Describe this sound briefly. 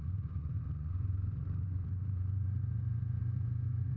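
Aprilia RSV 1000 Factory's V-twin engine heard from the rider's seat, running steadily at low revs while the bike rolls out.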